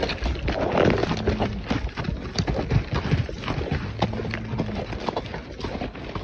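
Horse walking on dry, rocky dirt, its hoofbeats an irregular run of soft clops and crunches. A brief low steady hum comes in twice, near one and four seconds in.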